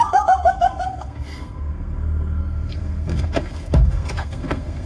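A woman's high-pitched laughter in rapid bursts for about a second, stifled behind her hand with water held in her mouth. About three and a half seconds in, a few clicks and a heavy thump as the car's passenger door is opened.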